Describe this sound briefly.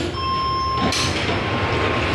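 OTIS traction elevator car humming low as it settles at the ground floor.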